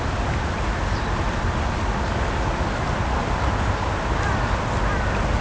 Soundscapes > Nature
Town Ambiance
Capturing the ambiance on a sunday morning in a small town. Location is close to a river bank which it can be heard and a church nearby, throughout this clip the ambiance slightly changes because of the sound recorders reposition. in this clip you can hear: #1:18 church bell #2:49 train in the distance #8:20 stranger passing by on a gravel path #11:50 & #21:00 heavy farming machinery and finishing with another church bell.
cars, machinery, ambiance, distant, morning